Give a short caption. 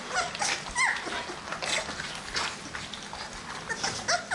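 A litter of Rottweiler puppies whimpering and yipping in many short high squeaks while they eat their first dry kibble.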